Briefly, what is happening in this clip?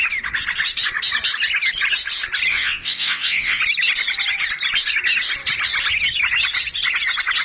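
Dense, continuous chattering and chirping of many bulbuls, yellow-vented bulbuls and sooty-headed bulbuls, calling over one another without a break: a lure recording for attracting wild bulbuls.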